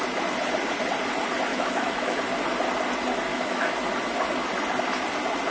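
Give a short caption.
Steady bubbling and running water from an aquarium's filtration, with a faint thin steady tone over it.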